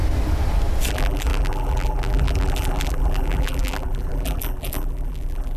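2000 KONE Stella hydraulic elevator car riding down: a steady low rumble, with a run of light clicks and ticks from about half a second in to near the end.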